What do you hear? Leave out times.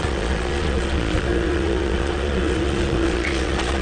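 Small dog gnawing on a chew stick: faint chewing, rubbing and an occasional click, over a steady low hum.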